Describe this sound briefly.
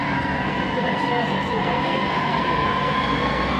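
A Bombardier Innovia ART 200 metro train's linear induction motors whining from inside the car.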